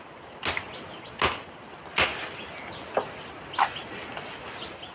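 Machete chopping into a felled fishtail palm trunk. Three sharp chops come about three-quarters of a second apart, the third the loudest, followed by two lighter strikes.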